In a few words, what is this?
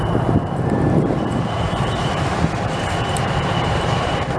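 diesel locomotive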